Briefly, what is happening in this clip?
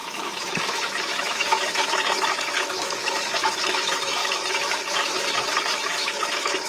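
Thien Thanh wall-mounted ceramic urinal flushing.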